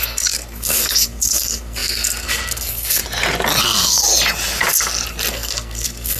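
Handling noise from plastic toy figures being moved and set down on a wooden table, with scattered clicks, scrapes and rubbing close to the microphone. A short sound falling in pitch comes a little before the middle.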